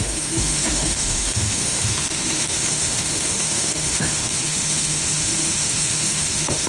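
Steady sizzling of broccoli and carrots frying in butter in a nonstick pan, with a second pan of rice cooking beside it. A few sharp clinks near the end as a glass lid is set on the rice pan.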